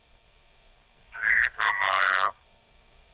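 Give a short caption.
A person's voice in two short murmured bits.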